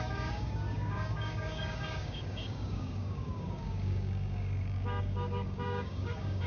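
Honda Gold Wing motorcycles passing in a procession, engines giving a steady low rumble. Over them a wailing siren sweeps slowly down and up, and horns toot near the start and again about four and a half seconds in.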